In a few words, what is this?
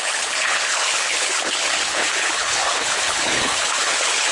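running water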